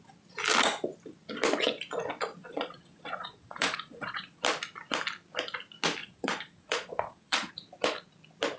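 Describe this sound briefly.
Close-miked biting into and chewing fresh strawberries.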